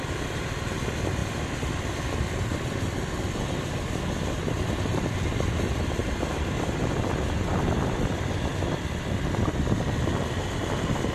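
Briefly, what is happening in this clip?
Motor scooters riding along at a steady speed: small engines running under a steady rush of road and wind noise.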